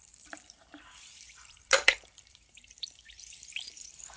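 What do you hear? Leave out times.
Blue gum-filled candy balls dropped one by one into a stemmed glass of clear carbonated soda.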